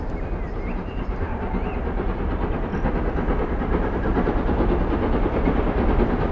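A heritage steam train approaching, faint at first and growing steadily louder. A bird chirps a few times in the first half.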